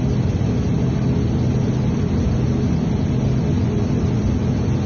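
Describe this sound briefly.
Turboprop airliner's engine and spinning propeller running steadily on the ground, heard from inside the cabin as a loud, even drone with a constant low hum.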